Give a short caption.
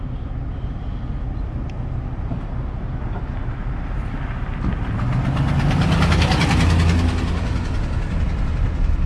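Car driving slowly, heard from inside: a steady low engine and tyre rumble with road hiss.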